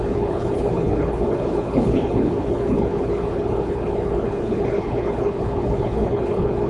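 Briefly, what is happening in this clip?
Room tone.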